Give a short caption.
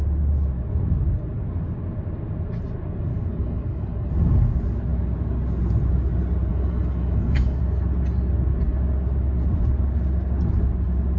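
Car driving on a city road heard from inside the cabin: a steady low rumble of tyre and engine noise.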